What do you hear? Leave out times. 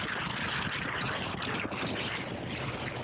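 A motorcycle on the move, heard from an on-board camera.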